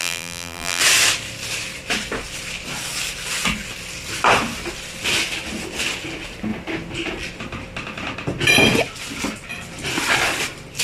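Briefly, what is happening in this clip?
Steel wire shelving parts being handled.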